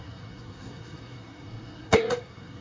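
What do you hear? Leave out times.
Scattered knocks, clicks and light clinks of objects being handled.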